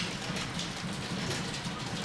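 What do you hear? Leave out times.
Line-shaft, belt-driven metal lathe running under power, its chuck spinning, with a steady low hum and a continuous rattle and clatter of gears and drive belt.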